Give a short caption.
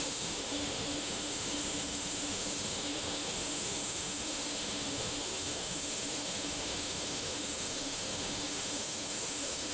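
Iwata Hakone spray gun hissing steadily as it lays down a first coat of clear, over a steady low hum.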